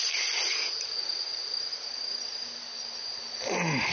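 Steady high-pitched chorus of insects, crickets by the sound of it, with a brief louder burst of noise with a falling pitch near the end.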